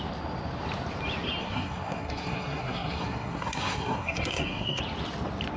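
Several birds chirping and trilling over a steady low background noise, with a sharp click about three and a half seconds in.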